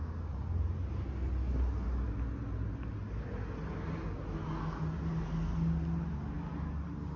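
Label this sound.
car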